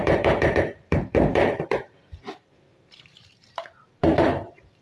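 Wire whisk beating gram-flour (besan) batter in a plastic bowl, clicking against the bowl in a quick run of strokes at about seven a second. It then goes on in two shorter spurts, one about one and a half seconds in and one about four and a half seconds in.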